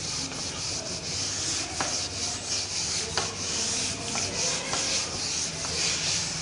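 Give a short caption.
A cloth rubbing back and forth across a whiteboard, wiping off marker writing.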